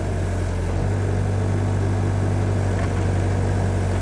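Iveco diesel engine of a tracked digger derrick running at a steady speed with a constant low hum, driving the hydraulics as the boom's pole claw is worked.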